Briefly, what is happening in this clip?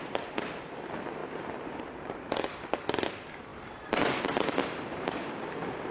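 Aerial fireworks display: shells bursting in a rapid, irregular series of bangs over a continuous crackle.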